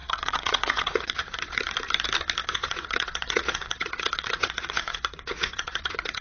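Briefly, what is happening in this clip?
Continuous typing on an NK65 Entry Edition keyboard with a plastic case, aluminium plate and lubed Gateron Yellow linear switches: first with the silicone dampening slab in the case.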